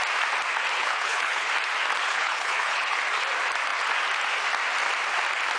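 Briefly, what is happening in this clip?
Audience applauding steadily, a dense, even clapping that holds throughout.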